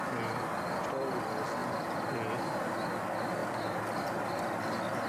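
Steady distant whine and rush of a Boeing 777 freighter's GE90 jet engines at taxi thrust, heard across the airfield, with faint high chirps scattered over it.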